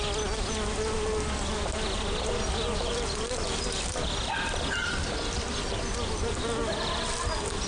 the dog, the sheep and the other little friends